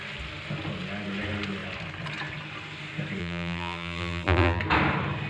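Liquid poured into hot spiced tadka oil in a steel kadhai, hissing and bubbling up as a steel ladle stirs it, with two sharper louder bursts about four seconds in.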